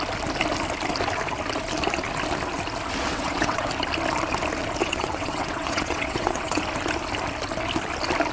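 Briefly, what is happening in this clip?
Small stone bowl fountain running: a low jet of water bubbling up and splashing back into the basin, a steady trickle and splash.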